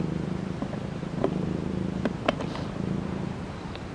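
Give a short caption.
Mother cat purring steadily.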